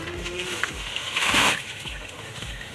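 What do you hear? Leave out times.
Tyres of a heavily loaded electric rickshaw rolling through muddy puddles, water splashing and sloshing.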